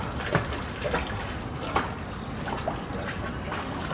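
Water trickling, with irregular light drips.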